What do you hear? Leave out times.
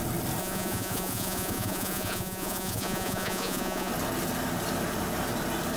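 Diced chicken sizzling in a nonstick frying pan on a gas burner, with a steady hiss and occasional clicks and scrapes as a wooden spatula stirs the pieces.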